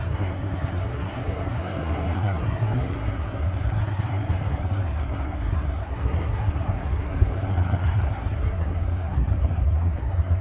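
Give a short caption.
Boeing 757-200's Rolls-Royce RB211 turbofans spooling up to takeoff thrust.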